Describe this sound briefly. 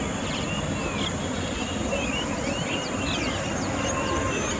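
Natural bird-and-insect ambience: many short, scattered chirps from small birds over a steady high-pitched insect drone and a constant background hiss.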